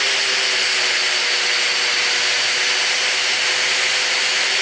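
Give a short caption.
Angle grinder with a flap disc grinding metal: a steady motor whine over a dense hiss of abrasive on steel, its pitch lifting briefly a few times. This is the finishing pass on the part, with the flap disc used for smoothing.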